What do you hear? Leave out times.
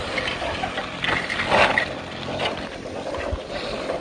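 Wind rushing over a phone microphone while riding a bicycle along a road.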